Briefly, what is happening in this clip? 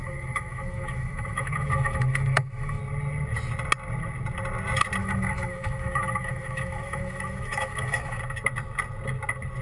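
Off-road 4x4's engine running at low speed as it crawls along a rough trail, its pitch rising and falling a little with the throttle. Occasional sharp knocks are heard as it goes over bumps.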